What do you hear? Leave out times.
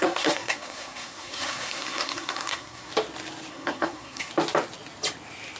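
Bubble wrap and plastic stretch wrap crinkling and crackling as the film is pulled off its hand roll and pressed around the bubble wrap, with sharp, irregular crackles.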